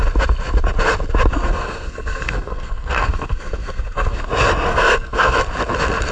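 Wind noise on the microphone, a constant low rumble, with irregular rustling, crackling and small knocks throughout.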